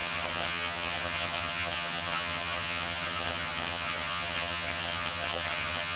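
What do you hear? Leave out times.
Water of a small rocky ditch stream trickling and splashing down over mossy stones into a shallow pool, a steady rush.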